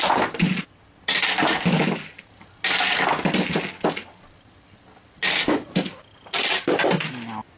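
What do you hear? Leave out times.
Mini candlepin bowling.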